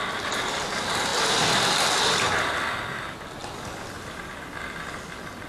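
Model electric train running along the track, its motor and wheels on the rails making a steady whirring rumble that grows louder to a peak about one and a half seconds in, then fades as it moves away.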